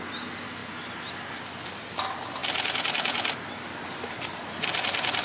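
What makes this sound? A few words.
camera shutter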